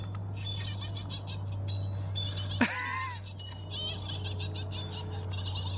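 Small sound module in a novelty package playing a spooky recording: rapid, repeated chirping and trilling with one sweeping cry about three seconds in, over a steady low hum.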